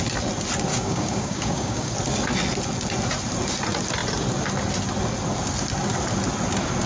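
Fish sizzling on a gas barbecue grill: a steady hiss with scattered light clicks from metal tongs in a steel bowl.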